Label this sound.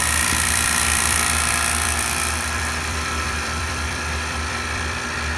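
vacuum pump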